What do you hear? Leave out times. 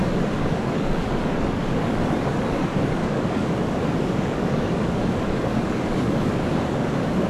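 Swift river current rushing around a drifting boat in a steady noisy wash.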